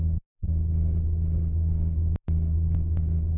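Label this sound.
tractor engine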